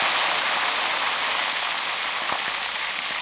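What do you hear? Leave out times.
Small seluang river fish deep-frying in hot oil in a wok: a loud, dense sizzle that starts suddenly as the fish go in and keeps going steadily.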